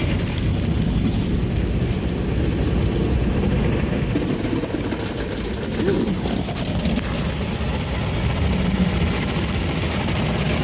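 Cloth brushes of a RYKO SoftGloss MAXX soft-touch car wash scrubbing over the car's windshield, roof and sides while water sprays. Heard from inside the car's cabin, it is a steady, dense swishing and drumming.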